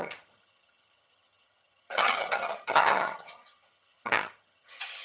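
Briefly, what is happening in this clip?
Kitchen clatter from dishes and cutlery being handled.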